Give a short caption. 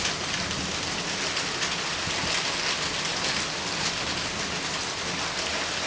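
Steady rain falling and pattering on surfaces during a thunderstorm.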